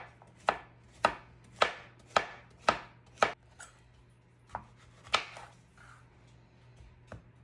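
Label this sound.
kitchen knife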